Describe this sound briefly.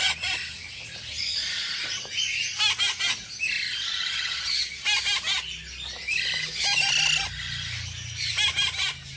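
Alexandrine parakeet chicks calling.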